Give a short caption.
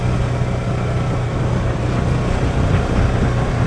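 Polaris 570 off-road vehicle's single-cylinder engine running steadily on the move, with wind on the microphone.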